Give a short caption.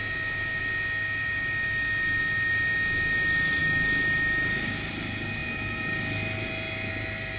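Helicopter turbine and rotor heard from inside the cabin: a steady turbine whine over a low rotor rumble, on a descent to land on snow.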